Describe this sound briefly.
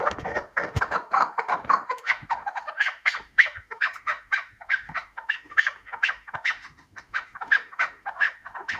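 Chukar partridge calling.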